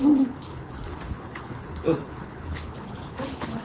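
A person's short, low hum-like voice sound at the start, then quieter table sounds of people eating by hand: faint scattered clicks and rustles.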